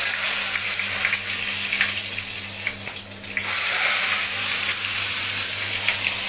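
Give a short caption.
Onion paste frying in hot oil with whole spices.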